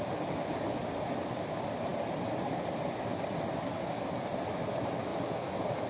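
Steady rush of a small waterfall pouring down between rocks.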